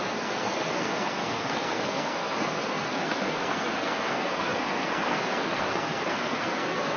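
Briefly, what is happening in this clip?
Fast, shallow mountain stream rushing over rocks: a steady, unbroken rush of water.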